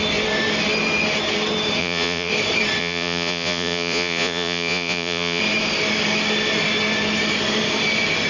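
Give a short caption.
Krone 450 GD forage wagon unloading chopped grass behind its tractor: the tractor engine and the wagon's unloading drive make a steady machine drone.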